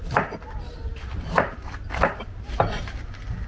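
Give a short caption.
Knife chopping food.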